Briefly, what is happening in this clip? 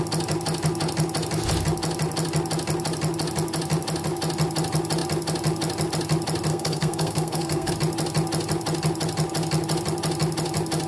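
CNY portable computerized embroidery machine stitching at a steady fast rhythm: needle clatter over a steady motor hum. It makes an extra noise as the hoop moves left and right, which the repairer puts down to a bent X-axis shaft.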